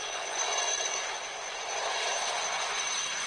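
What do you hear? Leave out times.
Alouette III helicopter's Turbomeca Artouste turboshaft whining at a steady high pitch over the rushing of its rotor as it hovers low.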